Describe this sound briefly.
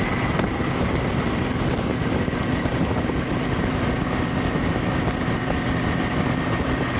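Cruiser motorcycle engine pulling away from a stop and accelerating.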